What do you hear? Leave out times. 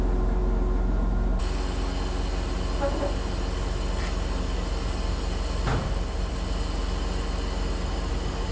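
Mercedes-Benz Actros truck's diesel engine running steadily with its loader crane's hydraulics working as the crane lifts a load.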